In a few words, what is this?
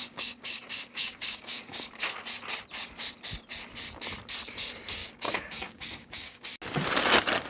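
spray bottle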